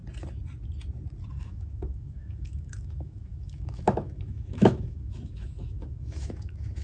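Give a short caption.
Someone chewing crunchy chips close to the microphone: scattered crunches and crackles.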